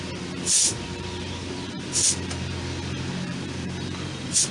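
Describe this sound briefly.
Air chuck on a compressed-air hose hissing in about eight short bursts as it is pressed onto the valve of a truck's air suspension bag to inflate it to about 40 psi.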